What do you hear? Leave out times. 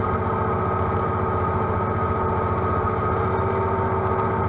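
John Deere utility tractor's diesel engine running steadily at working speed while mowing tall grass, with a constant hum and whine and no change in pace.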